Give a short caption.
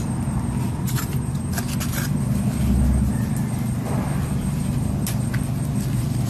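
A knife cutting and scraping a polystyrene foam tray, heard as scattered short clicks and scratches over a steady low hum.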